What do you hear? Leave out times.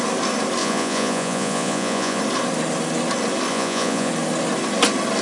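Countertop electric meat cuber (steak tenderizer) running with a steady motor hum while a slice of beef top round passes through its blade rollers to become Swiss steak.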